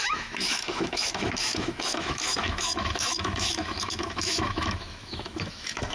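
Ratchet wrench with a 13 mm socket clicking in a quick, even rhythm, about three strokes a second, as it works a door hinge bolt. It stops about four and a half seconds in, and a few scattered clicks follow.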